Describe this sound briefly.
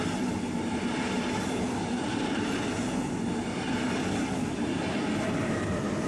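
Double-deck Regional-Express train running through the station at speed without stopping. Wheels on rails swell in as it approaches.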